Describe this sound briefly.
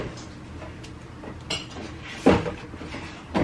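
Kitchen handling sounds: a string of short, irregular knocks and clunks as containers and utensils are picked up and set down and a cupboard or lid is opened and closed.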